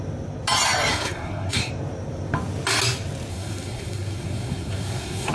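A metal kitchen utensil clattering against an iron tawa griddle: a short scrape about half a second in, then sharp clinks, the loudest about two and a half seconds in, and a faint one near the end.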